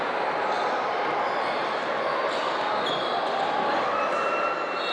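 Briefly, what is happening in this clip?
Youth basketball game in play: steady crowd noise and chatter, with sneakers squeaking on the court and a basketball bouncing.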